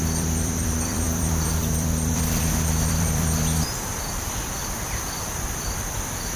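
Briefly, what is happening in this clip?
Steady high-pitched trilling of insects on a late-summer lawn.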